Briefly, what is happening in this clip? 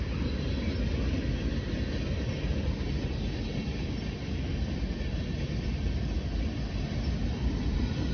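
CSX M363 freight train rolling past on the rails.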